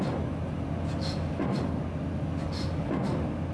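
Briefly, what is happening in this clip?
Bruce SGH-1815 hydraulic impact hammer driving an 800 mm concrete PHC pile.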